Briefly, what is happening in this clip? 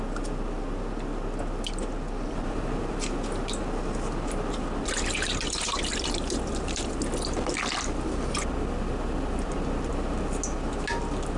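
Water running and dripping, with scattered light clicks and knocks.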